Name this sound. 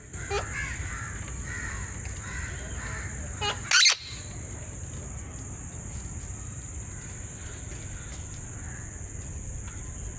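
parakeet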